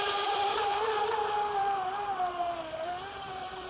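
Feilun FT011 RC speedboat's 4S brushless motor whining at top speed, a steady pitch that dips slightly about three seconds in. The sound fades as the boat runs away into the distance.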